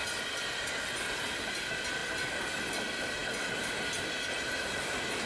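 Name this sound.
freight train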